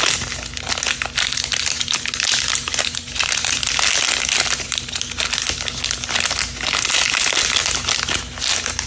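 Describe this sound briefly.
Clear plastic toy wrapper crinkling and tearing as it is opened by hand.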